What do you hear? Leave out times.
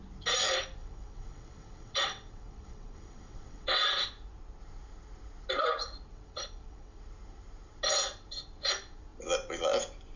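Ghost box (spirit box) sweeping through radio stations.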